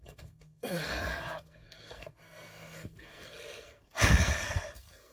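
A man breathing out audibly twice: a breathy exhale about half a second in and a louder, sharper one about four seconds in.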